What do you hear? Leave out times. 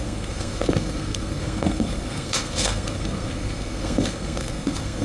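Golden retriever chewing, with irregular soft clicks and smacks.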